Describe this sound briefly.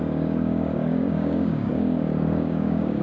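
GPX Moto FSE300R dirt bike's engine running continuously while ridden, its pitch rising and falling with the throttle, with a few faint knocks.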